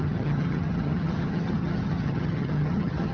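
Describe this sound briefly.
Steady road and engine noise inside a car cruising on a highway: a low drone from the engine and tyres with a faint hiss above it.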